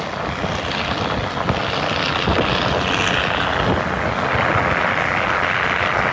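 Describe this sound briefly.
Hitachi RHN diesel railcar heard from on board, its engine droning steadily and growing louder as the train starts to climb a grade.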